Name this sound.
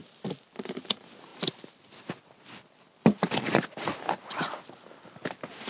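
hammock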